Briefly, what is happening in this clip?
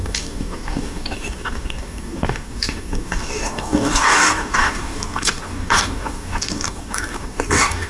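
Close-miked wet chewing of soft egg omelette in chili sauce with melted cheese, with many small mouth clicks and smacks. In the later part there are short clusters of scraping and clinking from a fork on the plate as more food is cut and gathered.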